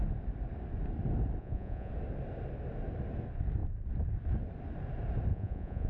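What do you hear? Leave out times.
Wind noise from airflow buffeting the microphone of a camera on a paraglider pilot in flight: a steady, loud, low rush.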